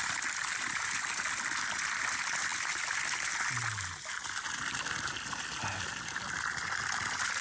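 Well water gushing steadily from an irrigation hose and splashing onto chiltepin bushes and wet ground, while a man drinks from the jet.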